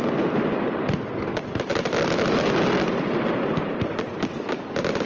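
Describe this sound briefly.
Pirotecnia Caballer FX castillo fireworks display.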